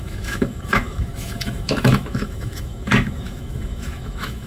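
Plastic housing of a corded DWT electric screwdriver being handled on a tabletop as its cover half is lifted off: about five short clicks and knocks, the loudest about one and a half and two and a half seconds in.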